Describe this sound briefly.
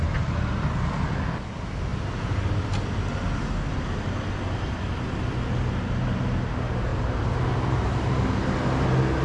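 Steady low hum of an idling vehicle engine, with a few faint clicks.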